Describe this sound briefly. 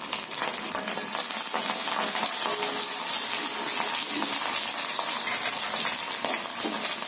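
Garlic frying in hot sesame oil in an iron kadai.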